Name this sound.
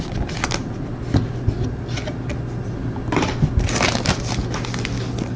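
card pack wrapper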